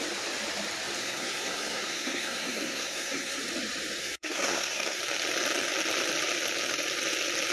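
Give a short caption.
Steady rain falling.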